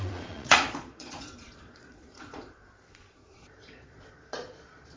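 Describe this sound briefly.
Perforated steel spatula scraping and knocking against a stainless steel pan as thick lemon pickle masala is stirred.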